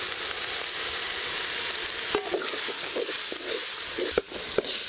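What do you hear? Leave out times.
Ground masala paste dropped into hot oil in a metal wok, sizzling hard as it fries, with a spoon stirring and scraping against the pan.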